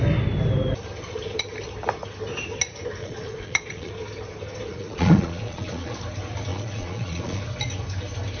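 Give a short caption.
Mango chunks dropping one at a time into an empty clear blender jar, each landing as a single knock or clink on the jar and blades.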